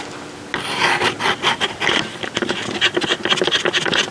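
Irregular handling noises of a camera being moved around a workbench: rubbing and scraping with scattered clicks, a sharper click about three-quarters of a second in and another about two seconds in.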